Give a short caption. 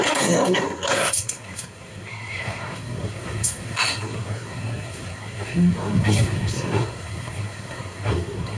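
Crockery and containers being handled on a kitchen counter: scattered sharp clinks and knocks of porcelain coffee cups, saucers and plastic tubs as a coffee tray is set out.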